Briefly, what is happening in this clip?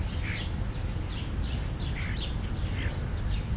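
Steady high-pitched insect chorus, with many short bird chirps scattered through it over a low background rumble.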